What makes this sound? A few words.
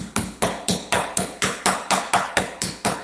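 meat mallet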